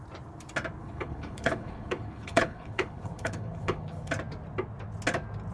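A hand ratchet clicking as it runs a bolt into the rear upper control arm mount on the subframe: sharp metallic clicks, about two or three a second, slightly uneven.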